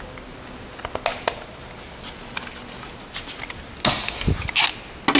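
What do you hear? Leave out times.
Handling of tools against metal: a few scattered sharp clicks.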